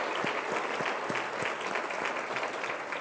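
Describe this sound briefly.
Audience applauding.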